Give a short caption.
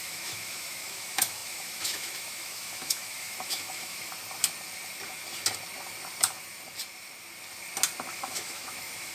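Water boiling in a frying pan, a steady hiss.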